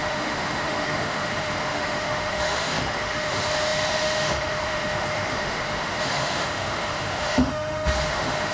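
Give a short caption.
Bagless canister vacuum cleaner running steadily, its floor brush worked over a wooden floor, with a steady whine above the rush of air and a few light clicks.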